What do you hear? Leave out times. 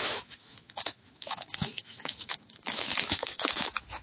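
Scissors snipping through the crimped edge of a foil trading-card booster pack in a run of quick cuts.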